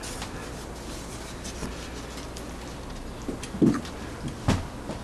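Wooden side panel of an observation hive being set down, giving two dull knocks near the end, the first the louder, about a second apart. Otherwise quiet room tone.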